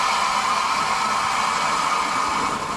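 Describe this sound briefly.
Water rushing from a garden hose into the radiator, filling the cooling system to flush the L134 flathead's block.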